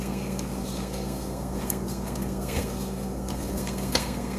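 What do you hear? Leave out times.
Silicone spatula stirring white chocolate chips and condensed milk in a glass bowl, with a few soft knocks and scrapes against the glass.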